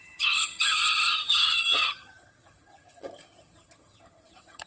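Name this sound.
rooster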